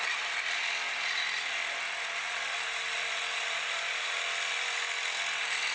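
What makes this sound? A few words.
reciprocating saw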